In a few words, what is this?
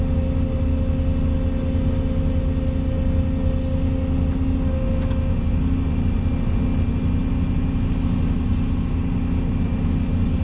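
excavator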